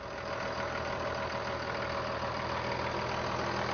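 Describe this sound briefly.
Huddig 1260C backhoe loader's diesel engine idling steadily, with a few brief low thumps along the way.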